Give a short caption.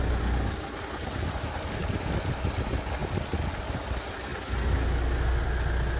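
MAN TGX 480's D26 straight-six diesel engine idling steadily with a deep low hum.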